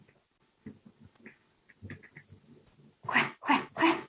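A dog barking three times in quick succession near the end. Before that, only faint scattered ticks and taps.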